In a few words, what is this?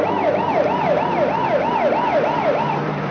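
police siren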